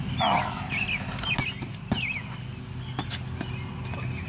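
A basketball thumping on a concrete driveway a few times in sharp, irregular knocks, with short bird chirps and a steady low hum underneath.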